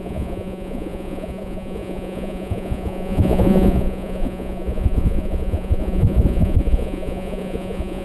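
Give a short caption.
Airflow buffeting the camera microphone of a paraglider in gliding flight: a steady low rumble.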